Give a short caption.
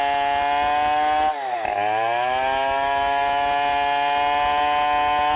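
Stihl 070 two-stroke chainsaw ripping lengthwise through a teak log, its revs dipping and climbing back over and over as the chain cuts.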